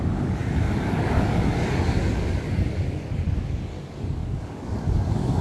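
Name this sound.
ocean waves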